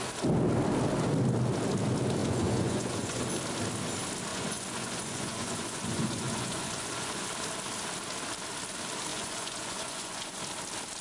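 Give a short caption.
Thunderstorm: steady heavy rain hissing.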